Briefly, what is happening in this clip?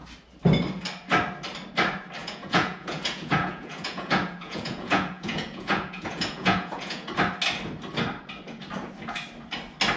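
Metal clanks and knocks from lifting a Chevrolet LS V8 engine out of a Corvette's engine bay with a shop engine hoist and chain.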